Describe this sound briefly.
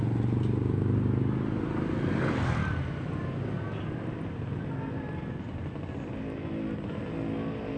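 Motorcycle and motorcycle-tricycle engines running past on the street, their pitch rising and falling as they go by.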